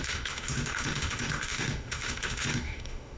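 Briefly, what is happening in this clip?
Typing on a computer keyboard.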